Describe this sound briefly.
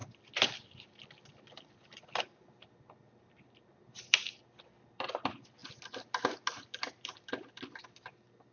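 Irregular clicks, taps and short scrapes of a small screwdriver unscrewing and handling the screws in the back case of a Dell XPS 18 tablet, over a faint steady hum.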